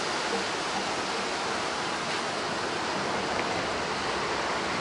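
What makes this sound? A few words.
river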